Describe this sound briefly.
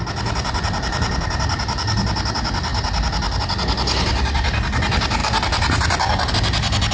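Handheld spirit box sweeping through radio frequencies, giving a faint, steady, rapidly chopped static hiss with no voice coming through.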